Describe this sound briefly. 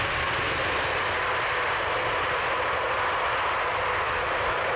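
Cargolux Boeing 747-8F freighter's four GEnx jet engines as it rolls out on the runway just after touchdown.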